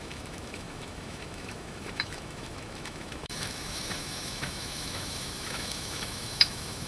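A wok of broth boiling over an open wood fire: a steady hiss that starts abruptly about three and a half seconds in, with a few sharp crackles and pops, loudest near the end. Before it there are only a few faint ticks.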